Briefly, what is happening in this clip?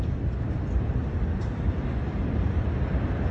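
Steady low rumble, heavy in the bass, in the aftermath of a large explosion, with a few short sharp clicks.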